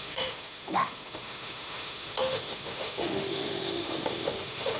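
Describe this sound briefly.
Wooden spatula stirring and scraping scrambled egg and sliced sausage around a wok, over a steady sizzle of frying. Irregular scrapes and knocks of the spatula against the pan.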